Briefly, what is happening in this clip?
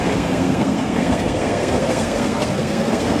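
Diesel-hauled freight train of empty timber wagons passing close by.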